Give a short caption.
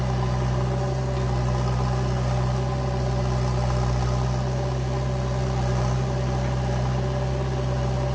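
Diesel engines of a backhoe loader and a farm tractor running steadily at a constant speed, a low even drone that does not change in pitch.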